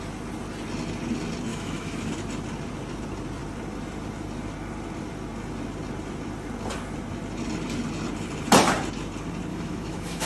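Benchtop automatic polarimeter humming steadily while it takes repeat optical-rotation readings, with one sharp click about eight and a half seconds in.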